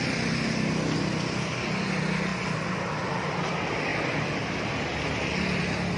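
A motor vehicle's engine running with a steady low hum, its noise swelling and then easing as it passes.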